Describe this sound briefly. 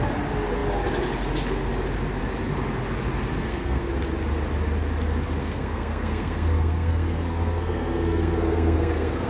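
City street traffic: a steady hum of cars passing on the road.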